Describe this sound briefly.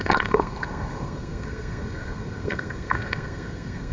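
Swimming-pool water sloshing and splashing right at the microphone, which sits at the water's surface.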